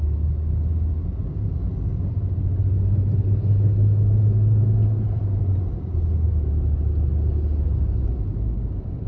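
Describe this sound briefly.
Car driving along a road, heard from inside the cabin: a steady low rumble of engine and road noise, its low hum shifting up and down in pitch a few times as the speed changes.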